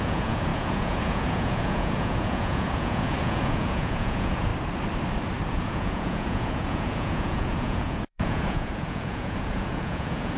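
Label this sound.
ocean surf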